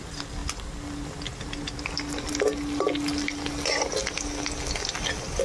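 Flat metal spatula scraping and clicking against an aluminium karahi as taro fritters are stirred and turned in hot oil, with light sizzling. A steady hum runs through most of it, and the sound cuts out completely for a moment near the end.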